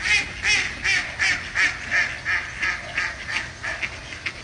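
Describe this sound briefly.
Mallard ducks quacking.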